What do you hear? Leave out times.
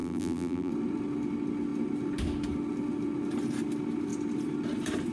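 A kitchen appliance's fan motor spins up.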